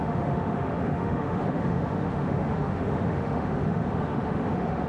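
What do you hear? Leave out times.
Steady, unbroken vehicle rumble, even in level throughout, with no distinct events.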